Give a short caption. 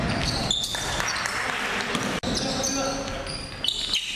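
Live game sound of indoor basketball: the ball bouncing on a hardwood gym floor again and again, with players' voices calling out, echoing in a large gymnasium.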